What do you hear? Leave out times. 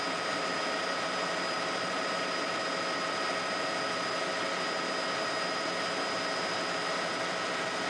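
Helicopter engine and rotor noise heard from inside the cabin in steady cruise: an even, loud drone with a steady high whine over it.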